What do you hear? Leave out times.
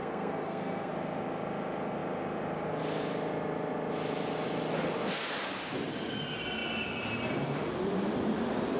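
R-32 subway train standing at a station platform with its equipment humming steadily and a few clicks.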